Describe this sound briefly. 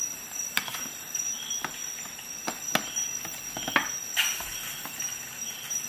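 Leatherman Charge multi-tool's can opener being levered through the rim of a tin can.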